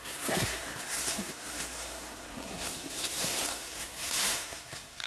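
Large plastic sacks rustling as cardboard cartons are handled and packed into them, with two louder bumps, one about half a second in and one after four seconds, and a few sharp clicks near the end.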